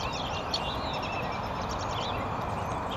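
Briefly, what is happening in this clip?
Small birds chirping and calling in short, scattered notes over a steady background hum of outdoor noise.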